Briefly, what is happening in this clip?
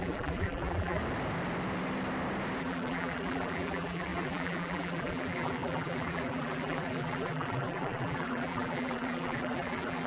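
RC airplane motor and propeller, heard close up from a keychain camera mounted on the plane.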